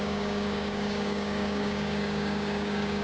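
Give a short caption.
Powered parachute's engine and propeller droning steadily at a constant pitch in cruising flight, with a steady hiss over it.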